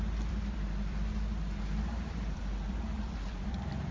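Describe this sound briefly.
Vintage Ford Bronco's engine running steadily at low revs close by, a heavy low rumble with a few knocks from the rocks and driveline as it crawls.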